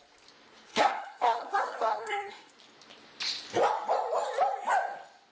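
A dog barking in several short bouts of sharp, pitched barks.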